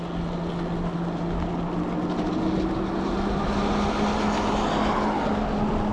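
Ariel Rider Grizzly e-bike's electric hub motors whining while accelerating, the low whine rising slowly in pitch. Under it is a steady hiss of tyres and wind on the wet road.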